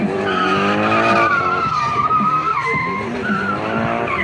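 Nissan 180SX drift car sliding sideways, its tyres squealing. The engine revs up and falls back twice as it is held in the drift.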